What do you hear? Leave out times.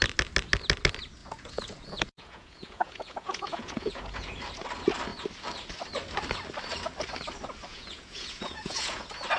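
Chickens clucking while dry poultry feed is stirred by hand with a stick in a plastic bucket.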